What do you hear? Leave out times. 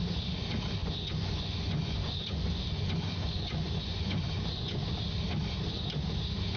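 Passenger train running along the line, heard from inside the coach: a steady low rumble with a higher hiss over it.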